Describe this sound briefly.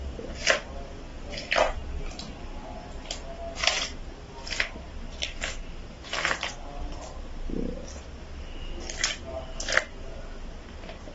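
Water dribbled from a plastic measuring cup onto dry couscous in a plastic bowl: faint, irregular small splashes and crackles.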